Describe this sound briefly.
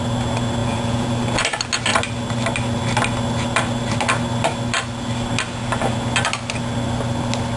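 Scattered small clicks and taps of plywood parts being handled and a small screw being driven with a screwdriver, some in quick clusters, over a steady electrical hum.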